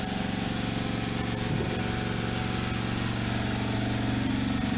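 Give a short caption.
A small engine running steadily.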